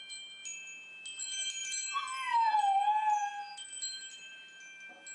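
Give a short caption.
Wind chimes ringing.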